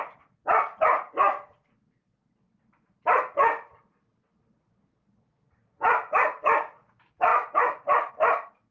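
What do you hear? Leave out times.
Chained dog barking at a rooster in quick runs of two to four barks.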